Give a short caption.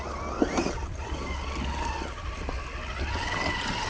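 Electric motors of 1/10-scale RC crawlers whining and rising and falling in pitch with the throttle as they climb over loose rocks, with scattered clicks and knocks of tyres and chassis against the stones.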